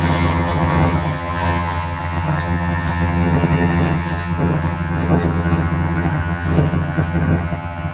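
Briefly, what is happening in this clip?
Susquehanna (NYSW) diesel-electric locomotive throttling up as it pulls away.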